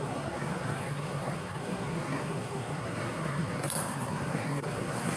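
Steady low hum and hiss of background noise, with one sharp click about three and a half seconds in.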